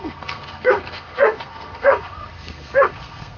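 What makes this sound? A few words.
animal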